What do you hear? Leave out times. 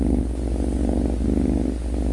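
A Korean shorthair kitten purring steadily close to the microphone while asleep and being stroked, a low, evenly pulsing rumble.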